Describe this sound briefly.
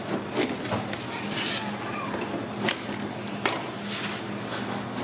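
Rolling pizza cutter slicing a large pizza on a metal pan, its wheel scraping and clicking against the metal several times, over a steady low hum.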